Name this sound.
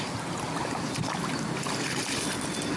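water splashing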